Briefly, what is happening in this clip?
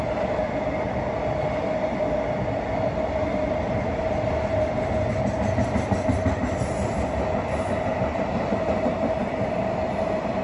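Freight train rolling past, wheels clicking over the rail joints in rhythmic groups, with a steady ringing tone running through the noise.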